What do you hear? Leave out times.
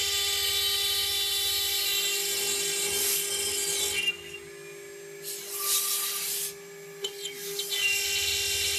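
CNC router spindle running with a steady whine while its bit mills 5 mm ACM (aluminium composite panel), a harsh cutting hiss over the whine.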